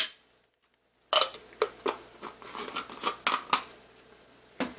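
Metal spoon clinking and scraping against a glass jar and a bowl as minced garlic is scooped out: a string of light taps and clicks, broken by about a second of dead silence shortly after the start.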